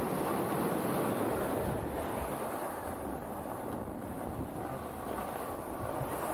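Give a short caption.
Snowboard sliding and carving over groomed corduroy snow, a steady rushing noise, mixed with wind buffeting the action camera's microphone at speed.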